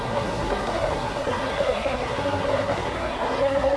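Motorcycle engine running steadily at low revs, close to the microphone.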